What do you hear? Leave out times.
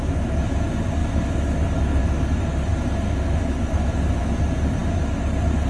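Heavy vehicle's engine running steadily: a low drone with a few steady tones above it, unchanging in level throughout.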